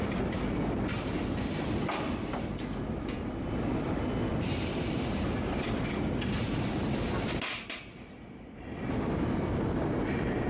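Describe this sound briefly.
Loud, steady clattering machinery noise from an induction bar-heating line and workshop machinery, with a few sharp knocks.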